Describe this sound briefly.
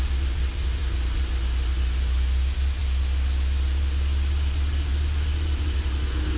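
Beechcraft Bonanza's six-cylinder piston engine running at low taxi power, heard in the cockpit as a steady low drone while the plane rolls onto the runway before takeoff power is set.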